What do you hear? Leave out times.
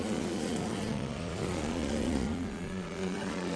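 Several race snowmobiles passing close at speed, engines running high under a hiss from their tracks in the snow.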